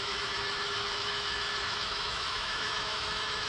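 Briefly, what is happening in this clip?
HO scale model diesel locomotive's DCC sound decoder playing a steady engine-running sound, with an even hiss and a faint constant whine underneath.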